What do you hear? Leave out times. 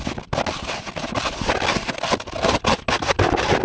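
Red snow shovel scraping and pushing snow across a wooden deck in repeated, irregular strokes, with knocks as the blade hits the boards.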